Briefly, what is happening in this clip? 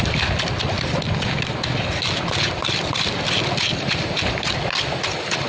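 Pestle pounding in a small mortar, crushing a red chili mix.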